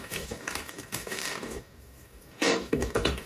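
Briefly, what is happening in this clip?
Baked, dyed gym chalk being crushed, crumbling in irregular crunches and crackles, with a few sharper, louder cracks between softer, flaky crumbling.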